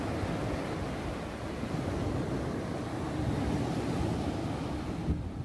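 Small waves breaking and washing up a sandy beach: a steady rush of surf, with wind buffeting the microphone. The rush thins near the end.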